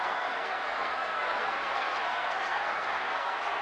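Steady noise of a large stadium crowd, a continuous din of cheering and voices with no single event standing out.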